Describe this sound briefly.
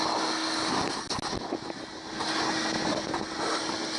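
Vacuum cleaner running steadily with a constant motor whine as its ribbed hose and crevice nozzle suck up loose dirt and carpet scraps from a boat floor.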